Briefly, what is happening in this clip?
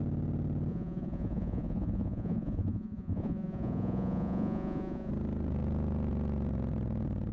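Triumph Scrambler 1200 XC's 1200 cc parallel-twin engine pulling through the gears: the revs climb, drop briefly at each upshift and climb again.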